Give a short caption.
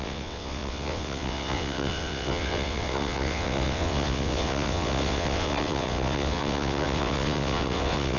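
New York City subway train running through an elevated station, its wheels clacking over the rail joints with a few brief faint squeals.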